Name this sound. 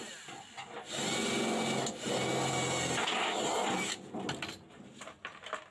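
power tool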